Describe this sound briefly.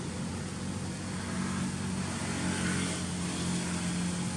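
Road traffic passing.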